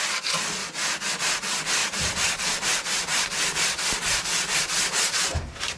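Wet SOS steel-wool pad scrubbing the metal dashboard of a 1968 Jeep Gladiator in fast, regular back-and-forth strokes, about five a second, stopping about five and a half seconds in.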